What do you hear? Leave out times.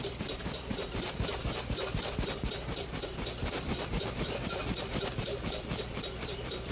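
Wire whisk beating egg yolks and oil in a mixing bowl by hand: a faint, steady rhythm of whisk strokes against the bowl as the mayonnaise starts to thicken.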